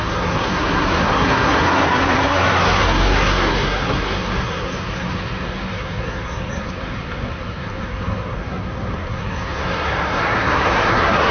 BG SaSc Car Passes Slow Speed Cars Pass Passing Berlin
Car Passes Slow Speed Cars Pass Passing Berlin
Berlin, Cars, Passes, Passing, Slow